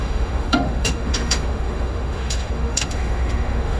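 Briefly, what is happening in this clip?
Combination wrench clinking against a steel bolt as a mechanic works a loose fitting: about eight short, sharp metallic clinks at uneven intervals.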